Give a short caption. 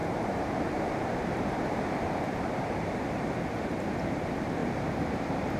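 Steady, muffled wash of ocean surf with some wind, an even roar with no distinct events.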